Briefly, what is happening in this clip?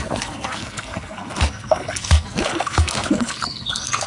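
Water splashing and sloshing as a pug wades and paddles through a shallow muddy pool, with irregular splashes and knocks.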